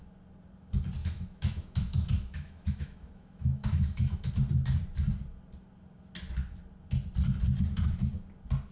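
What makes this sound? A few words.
keyboard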